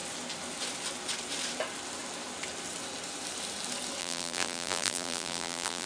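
Sliced onions and ground-beef patties sizzling in oil on a hot Blackstone steel griddle top: a steady frying hiss with scattered crackles and pops.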